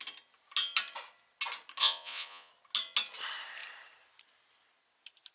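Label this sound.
ratchet wrench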